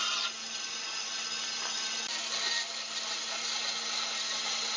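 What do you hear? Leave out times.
Bandsaw running with its blade cutting through a thick softwood board: a steady sawing sound over a low motor hum.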